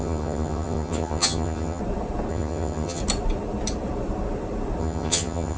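A handful of short, light clicks of small metal and plastic parts as a boombox cassette mechanism is worked on by hand with a small tool. The sharpest pair comes about one and a half seconds in, with scattered others, over a faint low hum.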